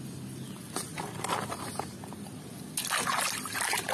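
Water splashing and sloshing in a plastic bucket as a hand swishes a plastic toy through it, starting about three seconds in. A few faint clicks come before it.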